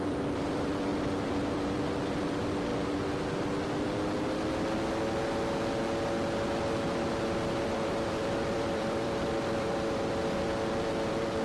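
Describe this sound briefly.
Ultralight trike's engine and propeller running steadily in flight under heavy wind rush on a camera mounted on the control bar.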